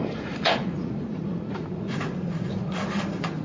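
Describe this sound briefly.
Hollow rectangular steel tubes clinking and knocking against each other as they are handled.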